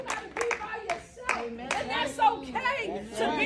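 A small audience clapping in quick, scattered claps for about the first second. Then voices call out with rising and falling pitch, a few claps still mixed in.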